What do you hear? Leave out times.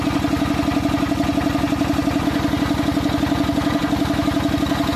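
Sawmill band saw running steadily with a strong, even hum while a large timber beam is pushed through it.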